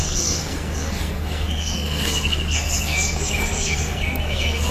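Birds chirping: many quick falling chirps and a long, thin, even trill heard twice, over a low steady hum.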